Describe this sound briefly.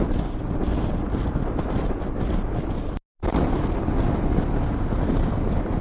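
Wind rushing over the camera microphone, with a single-cylinder Royal Enfield Himalayan motorcycle and its tyres running at highway speed.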